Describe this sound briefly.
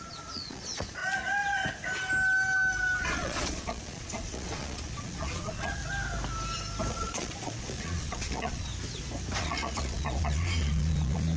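Chickens clucking.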